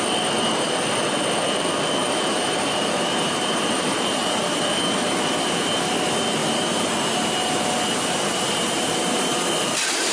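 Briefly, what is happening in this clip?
Steady machinery noise with a constant high whine from a running PVC foam board extrusion line.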